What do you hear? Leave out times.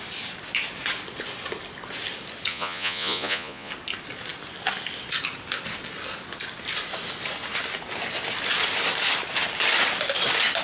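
Chewing and biting on chicken feet and fries close to the microphone, with irregular small clicks and crunches.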